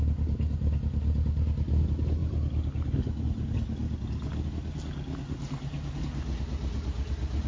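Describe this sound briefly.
A Mk2 VW Golf GTI 16v four-cylinder engine with Bosch K-Jetronic fuel injection running at a steady idle.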